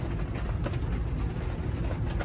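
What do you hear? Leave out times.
Loud, steady roar inside an airliner cabin in flight through a hailstorm, with a dense, irregular clatter of hail striking the fuselage.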